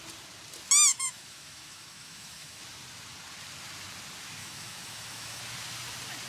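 A loud, short squeak with a rising-then-falling pitch, sounding twice in quick succession about half a second in. Steady wind noise throughout.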